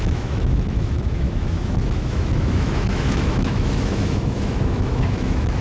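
Strong wind buffeting the microphone over surf and breaking waves, with an outboard-powered center-console boat running through the swells underneath. A brighter rush of water and spray swells up about two and a half to four and a half seconds in.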